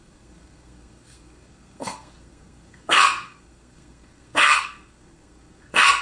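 Small white long-haired dog barking: one short, quieter bark a little past one and a half seconds in, then three loud single barks about a second and a half apart.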